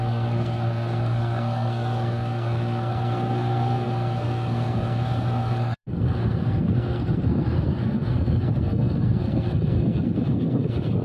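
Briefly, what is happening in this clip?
Small 18 hp outboard motor on the towing boat running at a steady cruising speed, a constant hum, with wind and water rushing past.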